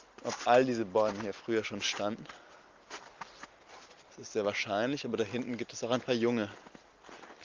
Erinnerungsspaziergang am Mühlenbach
Ein Erinnerungsspaziergang, dessen Eindrücke direkt festzuhalten versucht wurden. Orte der Kindheit sind melancholische Orte, wenn man sie wieder aufsucht, sie verursachen jene Unruhe, sich nicht mehr sicher zu sein. So hält man sich an Bildern fest, denen man Ewigkeit zuschreiben möchte, aber meistens sieht dort alles schon ganz anders aus.